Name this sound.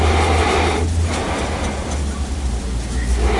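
hand rubbing wood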